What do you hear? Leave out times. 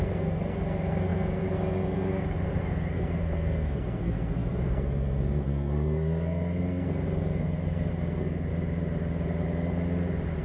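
Sport bike engine running at highway speed, with a steady rush of wind and road noise.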